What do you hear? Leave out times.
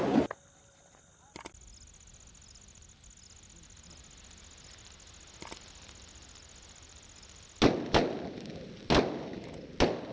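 A chain of firecrackers going off.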